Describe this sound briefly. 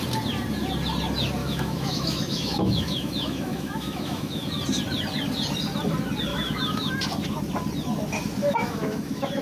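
Birds in the background with rapid, high, short chirps one after another, over a steady low hum.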